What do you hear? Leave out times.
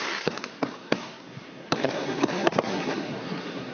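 Mandarin 'God's Choice' DR2502 25-shot firework cake firing in sequence.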